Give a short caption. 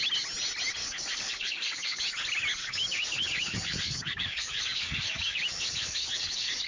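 Many sooty-headed bulbuls calling and chattering over one another in a dense, continuous chorus of quick chirps and squawks.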